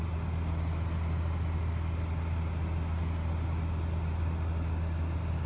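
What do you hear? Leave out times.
Light propeller airplane's engine and propeller droning steadily, heard inside the cabin.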